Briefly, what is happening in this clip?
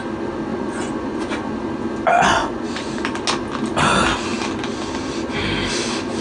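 Plastic water bottle being drunk from and handled.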